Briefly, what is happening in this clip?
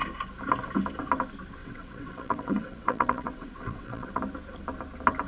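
Small boat afloat on choppy sea: water slapping and knocking irregularly against the hull over a steady hum.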